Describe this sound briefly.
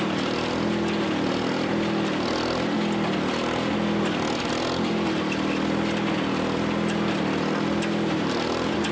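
Ford 8N tractor and the John Deere 24T baler's own mounted engine running steadily together while the baler picks up and bales hay.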